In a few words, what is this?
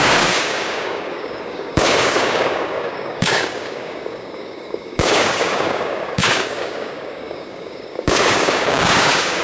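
fireworks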